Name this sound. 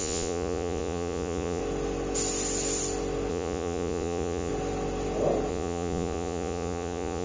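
spray gun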